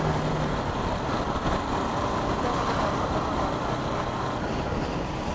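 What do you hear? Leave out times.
Wind rushing over the microphone of a moving motorcycle.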